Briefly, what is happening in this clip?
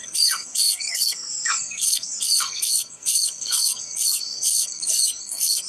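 A steady high insect trill runs throughout.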